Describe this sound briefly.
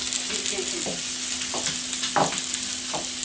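Chicken breast pieces sizzling on a round electric indoor grill.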